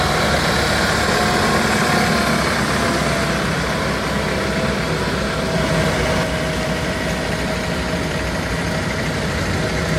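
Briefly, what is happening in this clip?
Diesel engine of a Case backhoe loader running steadily as the machine drives.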